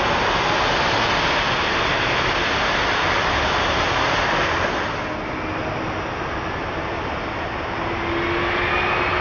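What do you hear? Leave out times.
De-icing truck spraying fluid onto an aircraft wing over a steady engine hum.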